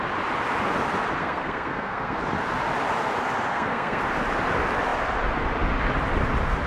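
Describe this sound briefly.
Steady outdoor background noise, an even hiss with no distinct events.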